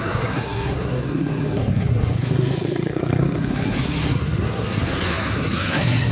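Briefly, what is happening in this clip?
Motorcycle engines running in slow, jammed road traffic.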